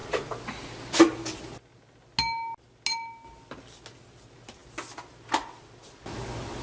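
Glass mixing bowl clinking as it is set down, loudest about a second in. Then come two short bright pings about half a second apart, and a few light taps of a wooden spoon against the glass bowl as gochujang is scooped in.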